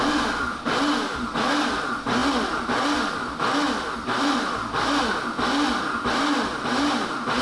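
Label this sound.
blender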